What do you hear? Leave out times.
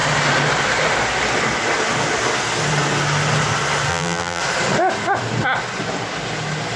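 Model trains running on a layout: a bare steam-locomotive chassis and a string of freight cars rolling over the track, giving a steady rumble with a low motor hum.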